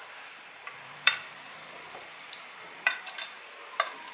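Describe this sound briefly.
Tailor's chalk scraping over cloth as it is traced around the rim of an upturned ceramic plate, with four sharp clicks of hands against the plate.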